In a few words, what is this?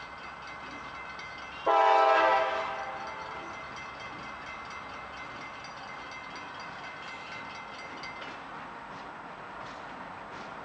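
train horn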